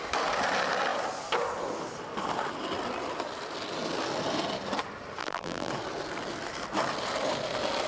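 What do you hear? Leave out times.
Skateboard wheels rolling over concrete and asphalt, broken by several sharp clacks of the board popping and landing, in a few short takes.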